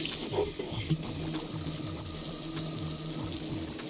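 Tap water running hard and splashing as a plastic mixing bowl and then a stick are rinsed clean under it; a steady low hum joins about a second in.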